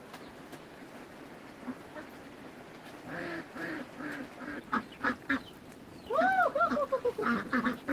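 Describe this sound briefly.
A flock of domestic ducks quacking.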